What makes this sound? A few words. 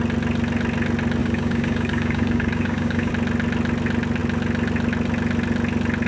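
tractor engine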